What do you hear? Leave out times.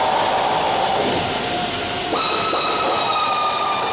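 Steady whirring of workshop machinery that shifts in level a few times.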